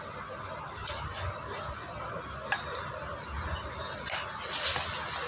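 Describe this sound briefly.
Scattered light clicks and taps of a utensil against a plate and a non-stick pan as pieces of canned fish are added to the curry, over a faint steady hiss. The taps come at irregular moments.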